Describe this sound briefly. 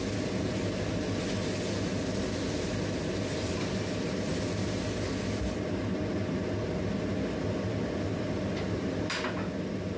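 Steady hum from a gas stove and kitchen while a pot of water with squid tentacles heats on the burner.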